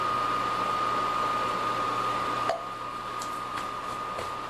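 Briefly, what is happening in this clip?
Little Giant VCM-15UL condensate pump's motor running with a steady hum as it pumps water out of its basin.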